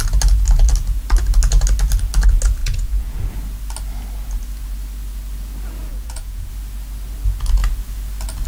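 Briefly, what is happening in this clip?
Typing on a computer keyboard.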